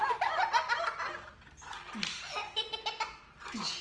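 People laughing heartily. A long stretch of laughter fills the first second and a half, then more laughter follows after a short pause.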